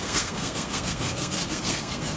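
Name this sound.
food preparation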